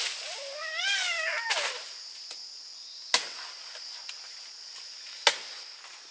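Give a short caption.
Sharp blade chops, about nine of them at uneven spacing, over a steady high insect buzz.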